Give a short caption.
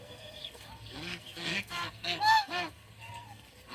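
Domestic geese honking.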